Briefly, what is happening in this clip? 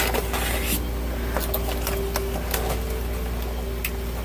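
Pages of a printed booklet being turned and handled: soft paper rustles with scattered light clicks and taps, a few sharper ticks, over a faint steady low hum.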